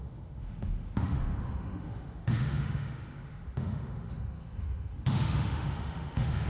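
A volleyball being struck again and again in a rally, about five sharp smacks a second or so apart, each echoing around a large gym hall. Short high squeaks sound between a couple of the hits.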